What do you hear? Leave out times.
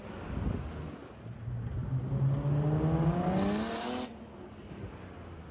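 Mercedes OM606 six-cylinder turbo diesel in a Nissan Patrol being revved hard again and again under wheelspin.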